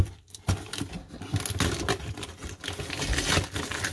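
A small knife slitting the packing tape on a cardboard shipping box, with irregular scrapes, taps and rustles of the cardboard as the box is handled.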